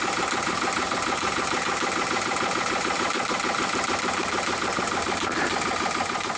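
Wilesco D28 toy steam engine running steadily on live steam, with a rapid, even mechanical beat. It fades out near the end.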